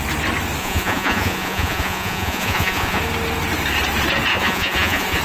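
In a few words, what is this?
excavator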